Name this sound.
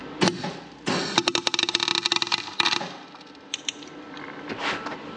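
MIG welder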